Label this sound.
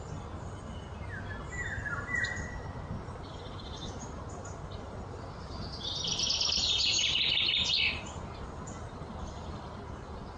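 animal calls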